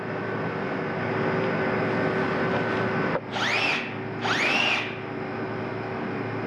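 Steady machine noise with a constant hum, and a motor whining up in pitch and back down three times, the way a small power tool spins up and slows. The whines come about three seconds in, a second later, and near the end.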